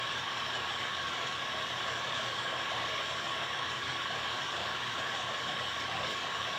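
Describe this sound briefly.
Steady background hiss, room tone or recorder noise, with a faint constant high tone running through it. No distinct handling sounds stand out.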